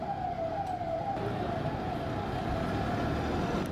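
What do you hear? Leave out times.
A convoy of cars and SUVs driving past on a road, with engine and tyre noise throughout.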